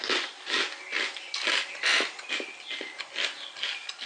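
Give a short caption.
Crisp, irregular crunching of a soy-sauce-coated rice cracker being bitten and chewed close to the microphone. In the later part, a denser rustle, like a snack wrapper being handled, joins the crunching.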